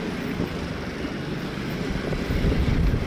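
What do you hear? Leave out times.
Road traffic: a steady mix of car and motorcycle engines running and passing, the level rising and falling as vehicles go by.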